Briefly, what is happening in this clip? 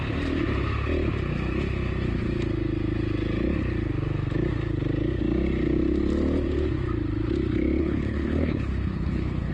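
Dirt bike engine running loud on a trail ride, its revs rising and falling again and again as the throttle opens and closes.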